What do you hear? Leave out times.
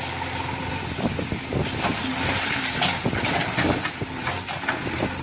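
JCB 3DX backhoe loader's diesel engine running steadily under varying load while the backhoe arm digs mud from a shallow pond, with a few sharp metallic clanks from the bucket and arm.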